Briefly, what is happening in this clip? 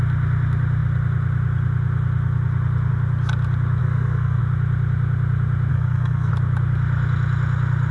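Fire engine's engine running steadily, its pitch stepping up and down a few times.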